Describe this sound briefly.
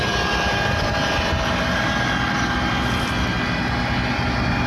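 Case IH Magnum 180 tractor's diesel engine idling steadily.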